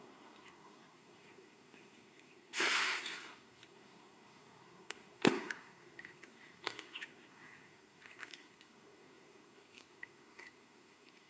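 Hands opening a Kinder Surprise egg: a brief crunching rustle about two and a half seconds in, then a sharp snap as the yellow plastic capsule pops open about five and a half seconds in, followed by a few light plastic clicks and faint crinkling as the toy parts come out.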